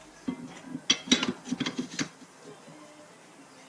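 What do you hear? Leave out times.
Metal parts clinking and tapping as they are handled at the bench.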